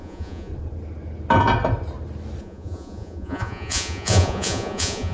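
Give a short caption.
Chef's knife slicing raw beef thin on a cutting board: the blade rasps through the meat.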